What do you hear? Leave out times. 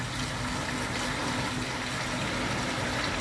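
Small waves washing onto a sandy beach.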